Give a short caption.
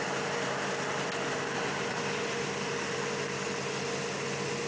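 Machinery running steadily: an even mechanical drone with a constant hum.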